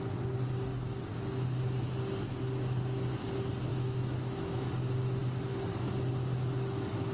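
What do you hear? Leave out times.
The four Lycoming LF507 turbofans of an Avro RJ100, heard from inside the cabin while the aircraft taxis.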